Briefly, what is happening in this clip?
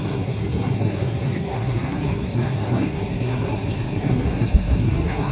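Wind on the microphone over open river water, with faint splashing from a person swimming arm strokes.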